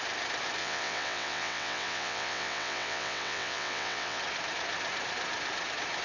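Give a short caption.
Engine of a 1970 Ford idling steadily.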